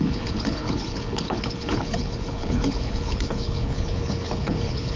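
Irregular light clicks and taps, with insects chirping high and fast and a faint steady hum.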